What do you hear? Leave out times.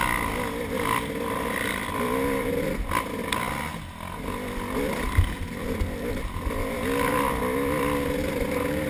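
Off-road dirt bike engine revving up and down over and over as the bike is ridden hard over rough singletrack.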